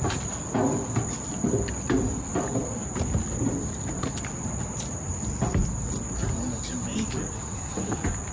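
Footsteps climbing a metal spiral staircase, an uneven series of knocks and thuds, over a steady high-pitched chirring of insects.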